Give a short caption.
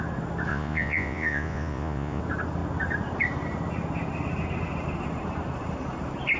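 Yellow-vented bulbul calling.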